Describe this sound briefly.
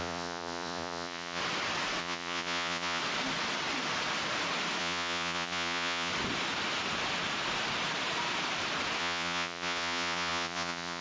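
Steady rush of a waterfall.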